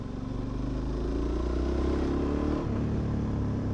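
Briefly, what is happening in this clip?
Suzuki DR-Z400SM's single-cylinder four-stroke engine accelerating under way.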